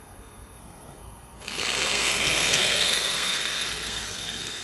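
Model train, a 4-6-2 Pacific locomotive with its three coaches, rolling past close by: a rattling, ratchet-like clatter of small wheels on the track that starts suddenly about one and a half seconds in and eases off toward the end.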